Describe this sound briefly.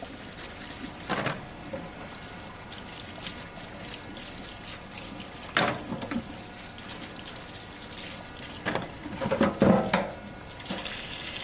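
Tap water running steadily into a stainless steel sink while a crab is scrubbed clean under it with a brush. A handful of short knocks and scrapes stand out.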